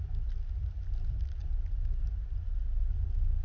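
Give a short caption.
Jeep Grand Cherokee ZJ driving through deep fresh snow: a steady low rumble of engine and drivetrain, picked up by a camera mounted on the outside of the vehicle.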